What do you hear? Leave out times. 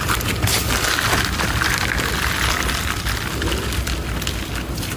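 Store-bought slime with clay mixed in, stretched and pulled by hand, giving off many small irregular sticky clicks and crackles.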